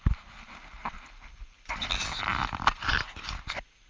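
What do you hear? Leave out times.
Handling noise on a GoPro's built-in microphone: a run of knocks, clicks and rubbing as the camera is held and set up, in two bouts with a lull in between.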